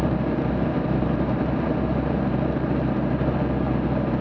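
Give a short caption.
Light aircraft's engine and propeller droning steadily in flight, heard from inside the cockpit.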